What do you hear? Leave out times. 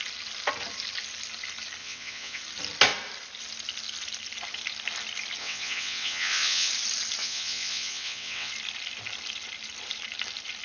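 Frying sizzle and crackle in a pan around a foil packet, slowly dying down, with a few sharp knocks of a cooking utensil against the pan.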